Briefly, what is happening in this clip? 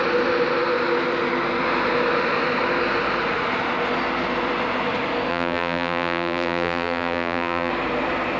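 LNER Class 91 electric locomotive 91131 running slowly alongside the platform.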